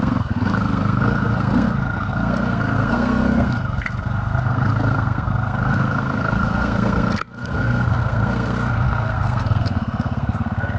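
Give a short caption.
Dirt bike engine running while riding a trail, its note rising and falling with the throttle.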